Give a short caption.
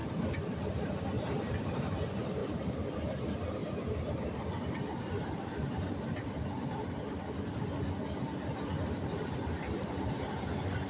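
Cabin noise of a small single-engine propeller plane: the piston engine and propeller running with a steady rush of air, heard from inside the cabin as the plane comes in low over the runway to land.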